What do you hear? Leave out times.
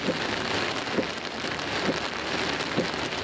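Heavy rain pelting the car's windscreen and body, heard from inside the car: a dense, steady patter of countless drops.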